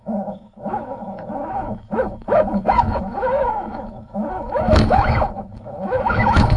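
Electric motor and gear drivetrain of a scale RC crawler truck whining close up, the pitch rising and falling with the throttle as it crawls. A few sharp knocks come from the truck bumping over the log.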